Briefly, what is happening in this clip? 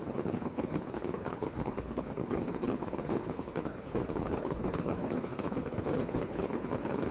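A dense fireworks barrage: many shells and crackling effects pop and crackle at once, merging into a continuous rattle.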